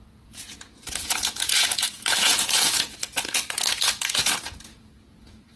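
A shiny foil wrapper of a 2021 Panini Phoenix football card pack crinkling and tearing open by hand, a run of crackles starting about half a second in and lasting about three and a half seconds.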